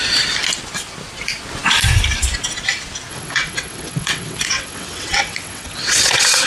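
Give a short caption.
Plastic tape being pulled off its roll in several short noisy pulls and wound around a plastic candle mould, with crinkling and small clicks from handling.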